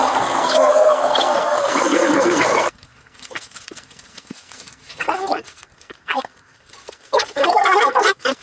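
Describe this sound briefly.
Chainsaw cutting into a tree trunk, its engine note wavering up and down under load.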